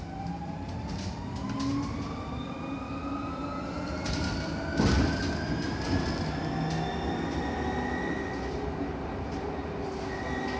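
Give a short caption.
Electric traction motor of a Solaris Urbino 12 Electric bus whining as heard from inside the cabin.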